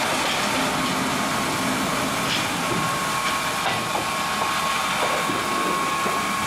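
Mebor HTZ 1300 horizontal band sawmill running with a steady whirring hiss, and a thin steady whine joining about two and a half seconds in.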